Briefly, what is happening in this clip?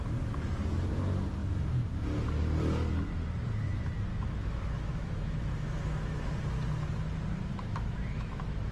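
Steady low background rumble, with occasional sharp metallic clicks and taps from a socket wrench loosening the bolts of a Honda PCX scooter's CVT cover.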